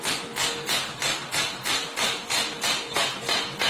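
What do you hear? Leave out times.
Pneumatic forging hammer pounding a red-hot steel block.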